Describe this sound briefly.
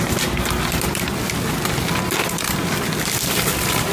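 Brown paper and plastic wrapping rustling and crinkling as a parcel is unwrapped by hand, with irregular sharp crackles, a few of them louder.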